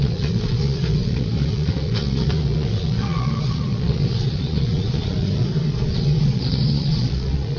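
Steady low hum of a running engine, with faint short high chirps near the end.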